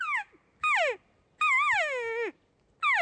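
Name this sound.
elk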